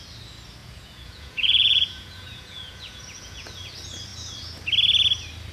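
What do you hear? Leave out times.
Small birds calling.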